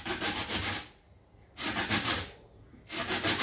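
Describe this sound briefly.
Kitchen knife slicing through a peeled banana stem into rounds on a wooden cutting board.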